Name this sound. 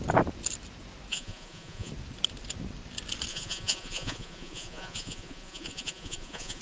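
pliers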